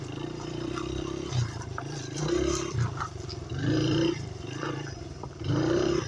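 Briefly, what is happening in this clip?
Dirt bike engine running while riding, its note rising and falling with the throttle in several surges.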